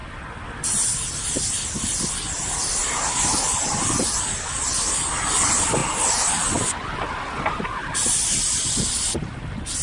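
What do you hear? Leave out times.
Airless paint spray gun hissing as it sprays undercoat onto a corrugated steel roof.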